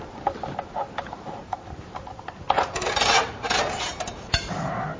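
A miter saw handled during a blade change: a run of sharp metallic clicks, then a couple of longer scraping rattles about three seconds in and a last click near the end.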